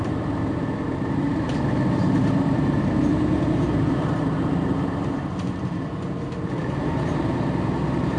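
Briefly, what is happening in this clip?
Mercedes-Benz Citaro G articulated bus's diesel engine running steadily, its drone rising and falling a little in pitch and loudness, with a thin steady high whine alongside.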